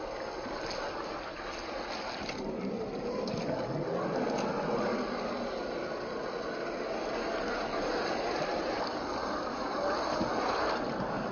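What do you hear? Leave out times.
Radio-controlled 1/10-scale crawler (Axial SCX10 III with a 540-size 35-turn brushed motor) driving through shallow water over rock: the motor and gears whine, rising and falling with the throttle, over splashing water.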